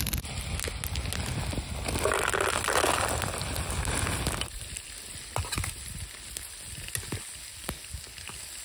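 A plastic bag of frozen mixed vegetables crinkling, and the frozen pieces rattling into a small metal pan, loudest about one and a half to two and a half seconds in. After that, scattered sharp pops and clicks of a campfire and a spatula scraping the pan.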